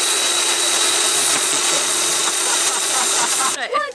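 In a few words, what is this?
motor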